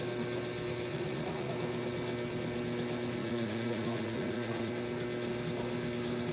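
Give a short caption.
Steady electrical hum with a constant low drone and its overtones, unchanging throughout, from a mains-powered appliance or motor running in the room.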